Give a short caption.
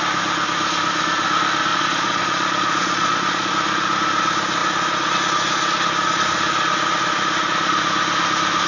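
Stationary diesel engine running steadily, driving a band sawmill, with a steady high whine over the engine's running.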